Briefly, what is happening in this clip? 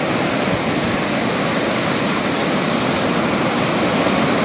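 Ocean surf breaking and washing onto a beach, a steady rushing that swells gently a few times as waves come in.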